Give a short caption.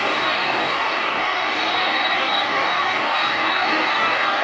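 Jet airliner engines running steadily: a constant rush with a thin, unchanging high whine over it.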